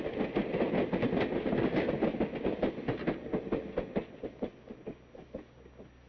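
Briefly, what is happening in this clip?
Passenger train passing close by, its wheels clicking rapidly over the rail joints with a steady rumble.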